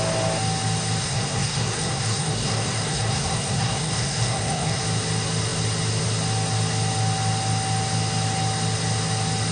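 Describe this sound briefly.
Walinga Agri-Vac grain vacuum running at full capacity, a steady machine drone of its diesel engine and blower with several steady tones.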